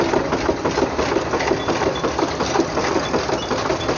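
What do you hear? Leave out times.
Steam traction engine running as it is driven, with a steady, rapid mechanical clatter from its gearing and moving works.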